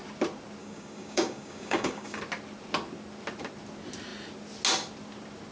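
Plastic sink drain pipes knocking and clicking as the trap and its joints are pushed back together and shifted to line up: a handful of short sharp knocks, the loudest a second before the end.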